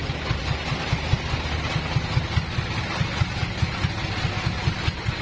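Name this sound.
sawmill engine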